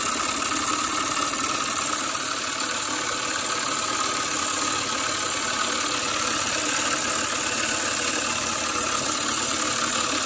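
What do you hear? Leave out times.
Homemade V-twin steam engine running steadily at speed: a continuous, even mechanical running noise mixed with a hiss of steam.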